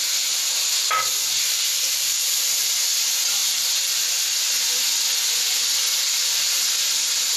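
Potato pieces and drumstick (moringa) pods sizzling in hot oil in an iron kadhai as ground spice paste goes in and a steel spatula stirs them, a steady hiss. A single metal clink comes about a second in.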